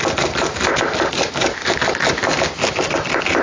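A kitchen knife chopping vegetables on a cutting board: a fast, even run of sharp taps, about five or six a second.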